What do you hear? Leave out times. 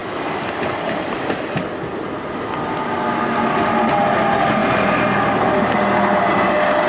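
Electric trains passing on snowy tracks.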